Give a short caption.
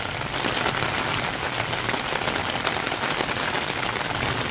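Rain shower falling steadily on foliage and a wet paved path: an even, continuous patter.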